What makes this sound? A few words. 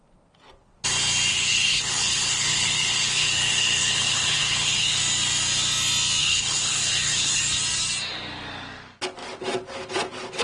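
saw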